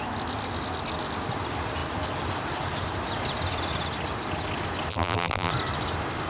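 Small birds chirping over steady low outdoor background noise, with one sharp click about five and a half seconds in.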